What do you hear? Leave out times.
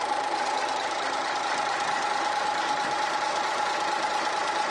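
Gardner 6LX straight-six diesel engine running steadily at an even speed, with a steady tone sitting above the running.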